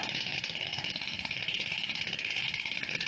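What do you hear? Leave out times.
Walk-behind power tiller's single-cylinder diesel engine running steadily under load as it tills a flooded paddy field.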